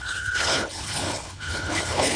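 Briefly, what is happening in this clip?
Small 1:16 RC pickup truck (WPL C24-1) crawling off over dirt and leaves.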